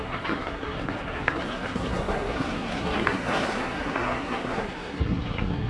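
Mountain bike tyres rolling over loose gravel: a steady crunching hiss full of small pops and clicks. About four and a half seconds in, a low wind rumble on the microphone joins it.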